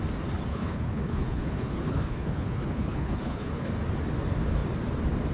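Wind buffeting the camera microphone on an exposed clifftop: a steady, uneven low noise with no other distinct sound.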